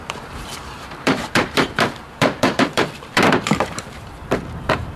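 Hand tools working lead sheet flashing at a chimney: a quick, irregular run of sharp taps and knocks, bunched from about a second in to four seconds in, then two more spaced out near the end.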